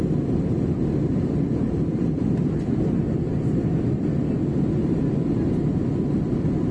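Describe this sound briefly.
Cabin noise of an Airbus A320-family jet airliner in flight: the steady, low rush of the engines and airflow, heard inside the cabin.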